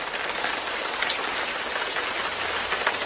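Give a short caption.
WashTec rollover car wash at work.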